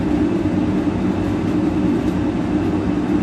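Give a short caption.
Domestic cat purring steadily, a continuous low rumble while it sleeps pressed against a person's chest.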